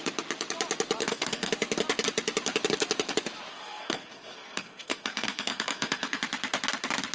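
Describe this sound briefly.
Blank gunfire at a battle reenactment: ragged, scattered rifle shots throughout.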